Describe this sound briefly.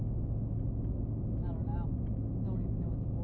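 Steady road and engine drone inside a pickup truck's cabin while driving at highway speed, with a low hum throughout.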